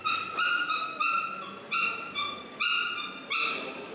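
A dog yipping over and over: short, high-pitched cries about two to three a second, some pitched slightly higher and some lower.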